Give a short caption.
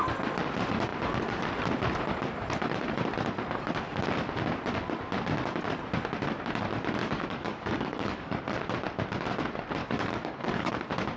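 Aerial fireworks in a rapid starmine barrage: a dense, continuous run of shell bursts, bangs and crackling with no pause.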